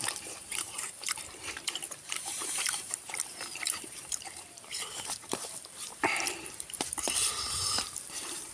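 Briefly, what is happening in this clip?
Close-up eating of rice and spicy pork belly by hand: chewing with many short, wet mouth clicks and smacks throughout.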